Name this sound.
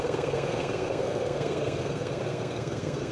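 motorcycle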